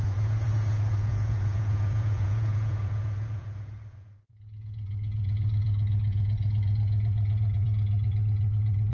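1968 Cadillac DeVille's 472 cubic inch V8 idling steadily, with a strong low hum. It is heard first at the open hood with a hiss of engine-bay noise over it, then, after the sound dips away briefly about four seconds in, from behind the car at the exhaust, where it sounds cleaner.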